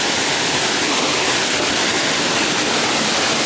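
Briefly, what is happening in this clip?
Small waterfall splashing down over boulders into a rock pool.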